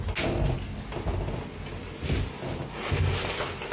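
Handling noises in a small room: scattered faint knocks and rustles, with one sharp click near the end.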